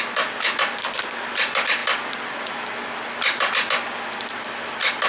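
Warn VR8 winch's solenoids clicking in quick runs of sharp clicks with short pauses, with no motor running. The solenoids are switching as they should while the motor stays dead, which the owner suspects is seized or frozen.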